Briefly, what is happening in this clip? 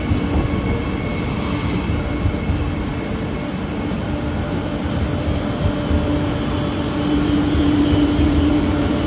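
A TER Hauts-de-France double-deck passenger train moving slowly past on the adjacent track, with a steady running hum and rumble and a couple of brief hissing noises.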